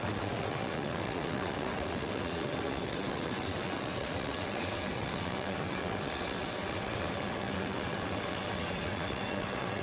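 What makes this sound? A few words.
freight train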